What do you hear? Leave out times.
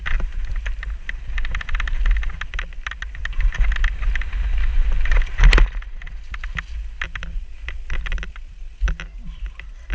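Mountain bike riding down rough woodland singletrack: tyres running over mud, stones and roots while the bike clatters and rattles over the bumps, with wind rumbling on the microphone.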